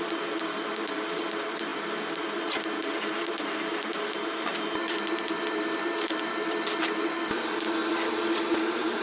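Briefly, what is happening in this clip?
Irregular sharp metallic clicks and taps from steel flat-bar pieces being handled and tack-welded on a steel welding table, some clicks coming in quick little clusters, over a steady low hum.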